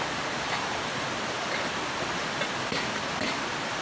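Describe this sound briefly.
Wood campfire burning with a steady hiss and a few faint crackles.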